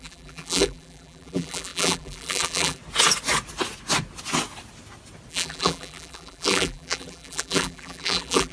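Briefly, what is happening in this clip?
Slime being pressed, poked and squeezed by hand, giving a run of irregular short clicks and pops.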